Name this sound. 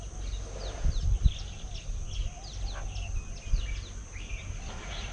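birds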